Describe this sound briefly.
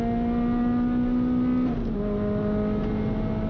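Renault Clio 197's 2.0-litre four-cylinder engine being driven hard on track.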